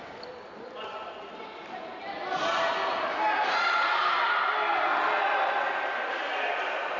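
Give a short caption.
A football being kicked and bouncing on a wooden sports-hall floor, the knocks echoing through the large hall, amid children's voices calling out during play.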